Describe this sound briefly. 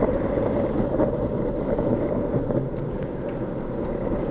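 Longboard wheels rolling on tarmac, a steady low rumble.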